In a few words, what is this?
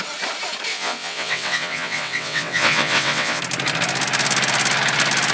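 car engine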